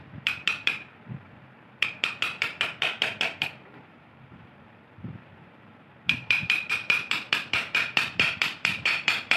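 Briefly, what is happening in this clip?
Rapid metal-on-metal tapping: pliers striking the top of a steel rod set against a rusted, stuck ball bearing in a ceiling-fan housing, driving the bearing out. Each strike rings with a high tone.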